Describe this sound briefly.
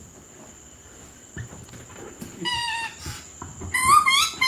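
A fursuiter talking in high-pitched squeaks instead of words.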